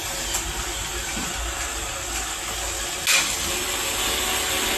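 Lego Expert Builder tracked robot running, its motor and gear train giving a steady whir as the rack-piece program card is drawn through. One sharp click comes a little past three seconds in.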